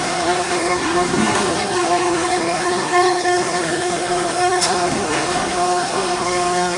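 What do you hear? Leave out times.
Steady hum of a motor running beside an apple press, with occasional sharp knocks and clatters as the press racks and stainless steel form are handled and set down while a press stack is built.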